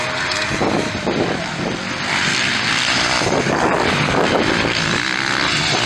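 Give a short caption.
Motocross dirt bike engines racing, several at once, their pitch climbing and dropping again and again as the riders work the throttle.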